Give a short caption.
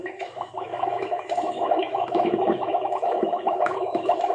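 Magic Mixies toy cauldron bubbling and gurgling as its wand stirs the mixture.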